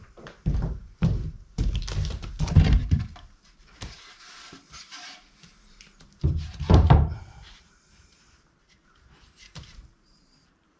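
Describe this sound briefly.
Pine boards being set down and shifted on a wooden plank floor: wooden knocks and thunks with short scrapes as the boards slide, in three bursts.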